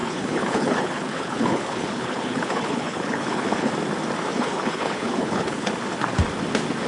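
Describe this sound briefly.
Motorcycle riding over a loose gravel road: steady wind and tyre noise.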